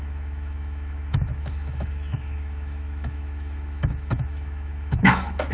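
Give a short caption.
Scattered computer keyboard keystrokes and clicks over a steady low electrical hum.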